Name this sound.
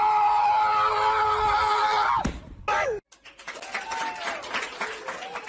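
voice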